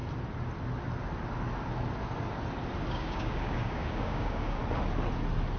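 Steady street traffic noise: an even outdoor city hum with a low rumble.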